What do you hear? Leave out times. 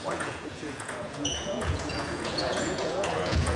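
Table tennis balls clicking off bats and tables in a sports hall, with rallies going on at more than one table, as sharp, irregular clicks. Voices and calls around the hall sound under and between them.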